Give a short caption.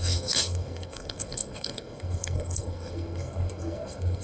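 Masking tape pulled off its roll and pressed around a bundle of plastic brush pens, with light clicks of the pen barrels knocking together.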